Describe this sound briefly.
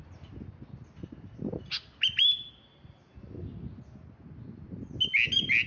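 Sooty-headed bulbul (kutilang) calling: quick upswept notes that each level off into a short held whistle.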